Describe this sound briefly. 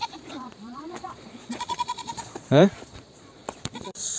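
Goat bleating close by.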